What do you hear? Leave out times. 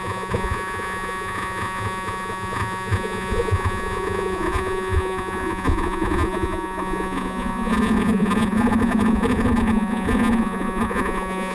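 Racing motorcycle engine heard from an onboard camera at speed.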